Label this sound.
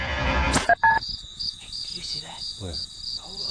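cricket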